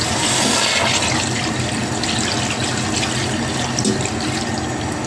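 Thick meat-stock sauce poured from a stainless steel bowl into a stainless steel pot of goose feet, splashing loudest about half a second in and then running on steadily, with one sharp knock about three and a half seconds in.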